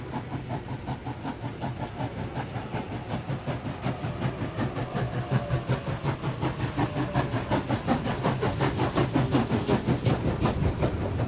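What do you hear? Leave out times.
NSWGR C36-class steam locomotive 3642 approaching and passing close by: the hiss and rapid beat of its exhaust grow steadily louder.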